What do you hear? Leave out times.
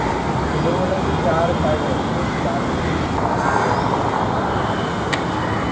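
Outdoor background: a steady noise haze with indistinct distant voices and a few faint bird calls.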